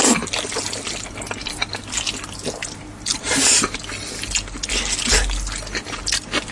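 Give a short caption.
Close-miked chewing and wet mouth clicks from eating braised pork nose.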